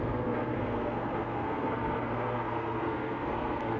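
Lobster boat's engine and hydraulic pot hauler running at a steady drone while a trap is hauled up from the water.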